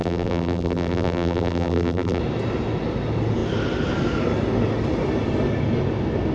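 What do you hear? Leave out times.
Intercity train pulling into an underground station platform: the steady rolling rumble of its coaches passing at low speed, with a couple of brief higher squeals from the wheels and brakes.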